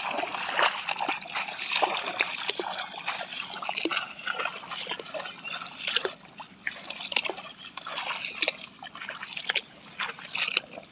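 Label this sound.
water splashing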